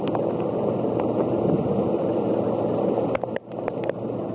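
Steady rush of floodwater, with a few sharp knocks about three and a half seconds in.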